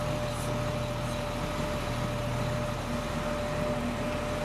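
Idling vehicle engine: a steady low hum with a constant higher whine over it.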